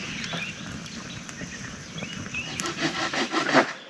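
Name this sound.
hand saw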